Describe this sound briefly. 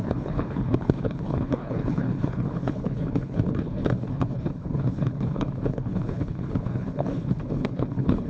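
Steady wind rumble on the microphone of a camera moving along a pavement, with frequent small knocks and rattles, over road traffic.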